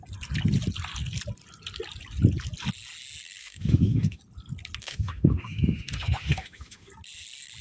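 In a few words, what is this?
water lapping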